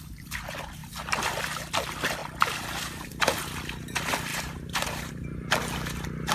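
A hoe chopping and scraping into waterlogged mud, with wet squelches and splashes of muddy water. There are about ten strokes, a little more than one a second.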